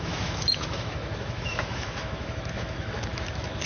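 Motor scooter engine idling with a low steady hum, with a few light clicks on top, the sharpest about two-thirds of a second in.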